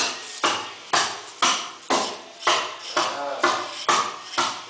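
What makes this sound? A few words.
carving gouge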